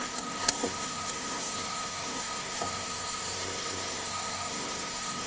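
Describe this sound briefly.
Steady hum and hiss of running computer equipment, with a handful of faint clicks.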